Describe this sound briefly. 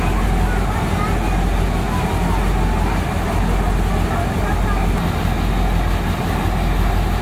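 VR Dr13 diesel locomotive standing with its diesel engines idling, a steady, even drone. Faint voices are heard over it.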